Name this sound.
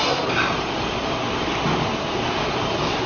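frying pan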